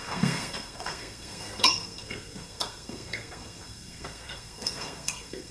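Light clicks and scrapes of a metal fork against a serving plate as rice is scooped, with one sharper click about two seconds in, and quiet chewing between.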